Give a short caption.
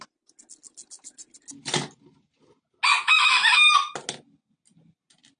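Hand work on motorcycle parts: a string of sharp clicks, taps and short scraping strokes, some in quick even runs.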